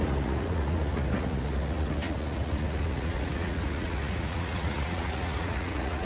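A diesel-hauled train of passenger coaches rolling past along the platform: a steady rumble of wheels on the rails with a few faint clicks.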